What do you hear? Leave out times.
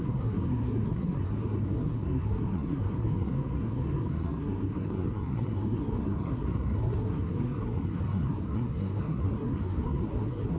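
Steady cabin rumble inside a Boeing 737 MAX 8 in flight, descending toward landing: engine and airflow noise, with a faint steady whine over it.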